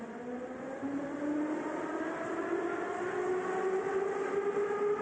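Metro train's traction motors whining with a slowly rising pitch as the train accelerates, heard from inside the carriage over rumbling running noise; the pitch levels off near the end.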